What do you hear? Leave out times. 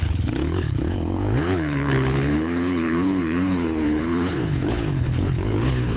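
Motocross bike engine heard close from on board, its revs rising and falling over and over as the rider works the throttle and shifts through the corners.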